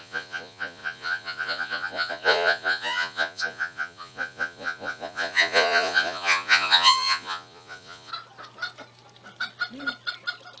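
Chickens clucking in quick, steady succession, with a longer, higher call about five and a half seconds in.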